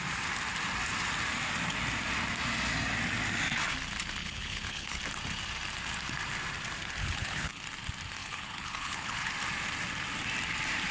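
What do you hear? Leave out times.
Steady hiss of rain falling, mixed with the swish of tyres on the wet road, swelling several times as racing bicycles and a team car pass close by, with scattered small crackles.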